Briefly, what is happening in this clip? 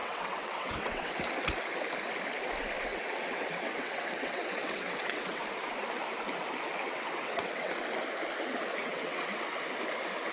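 Small, shallow, rocky creek running over stones: a steady rush of water, with a few soft knocks scattered through.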